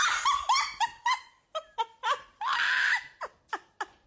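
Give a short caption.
A person shrieking and laughing, startled by a kitten pouncing at them.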